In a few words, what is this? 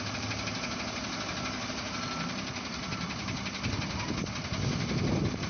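fire truck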